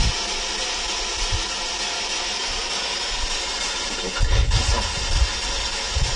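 Steady, loud hiss with low, muffled bumps at the start and again several times in the second half.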